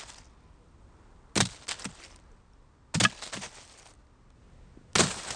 Sound effects > Natural elements and explosions
falling cone leaves powerful
Falling cone to the leaves heavily